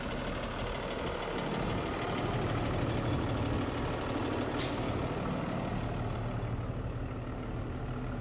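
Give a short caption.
Diesel engine of a 2017 International 4300 box truck idling steadily.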